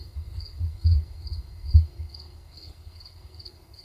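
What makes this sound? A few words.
insect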